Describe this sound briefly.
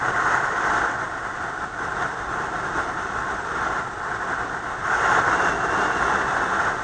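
Wind and road noise from a moving vehicle picked up by a dashcam microphone.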